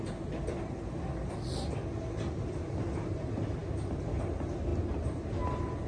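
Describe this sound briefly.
Steady low rumble of a Stockholm metro train in the tunnels below, slowly growing a little louder.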